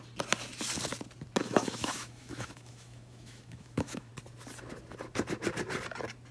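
Fabric ribbon rustling as it is untied and pulled off a cardboard gift box, with light taps and scrapes as the box is picked up and handled. The sounds are faint and come in short clusters.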